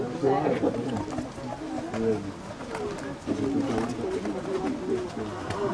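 Indistinct voices of people talking, none of it clear speech.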